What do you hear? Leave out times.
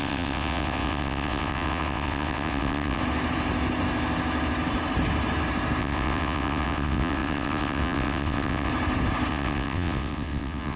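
Mack LR refuse truck with a Labrie automated side-loader body, its diesel engine running steadily at low speed.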